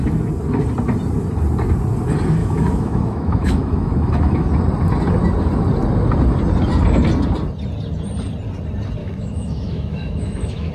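Narrow gauge train moving slowly along the track, a steady rumble full of clanking and rattling from wheels and couplings. It grows louder up to about seven seconds in, then drops off abruptly to a quieter rumble.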